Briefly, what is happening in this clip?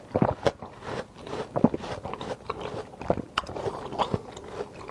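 Biting and chewing juicy watermelon flesh close to a clip-on microphone: a steady run of small wet clicks and crackles.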